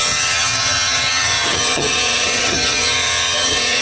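Corded electric hair clippers running with a steady, even buzz while cutting short hair.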